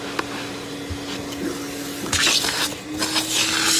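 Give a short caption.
Upholstery hot-water extractor running with a steady vacuum-motor hum whose pitch drifts a little as the load changes. Several loud rushing, hissing passes come as the clear upholstery tool is drawn across the fabric seat, sucking out water and dirt, with scattered clicks of the tool against the seat.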